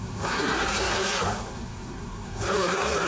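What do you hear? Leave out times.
Braun MultiQuick 9 immersion blender puréeing soup in a steel saucepan.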